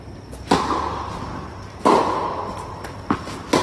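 Tennis racket strings striking the ball three times in a rally: a serve about two-thirds of a second in, the return just after two seconds, and a forehand near the end, the loudest, with a lighter ball bounce just before it. Each hit is a sharp pop that echoes in the large indoor hall.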